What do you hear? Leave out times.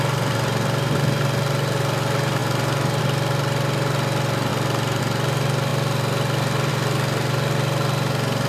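Kohler 25 hp gas engine running steadily at an even speed, driving a small feed mixer that is churning hay.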